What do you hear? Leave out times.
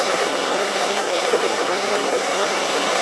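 Handheld gas torch on a yellow fuel cylinder burning with a steady, even hiss of flame, heating a freshly poured silver bar in its mold.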